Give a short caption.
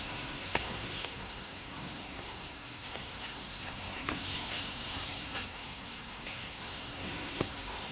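Insects calling with steady high trills.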